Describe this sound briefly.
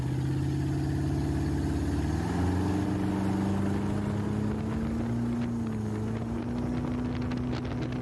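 Phantom 21 powerboat's V8 inboard engine accelerating.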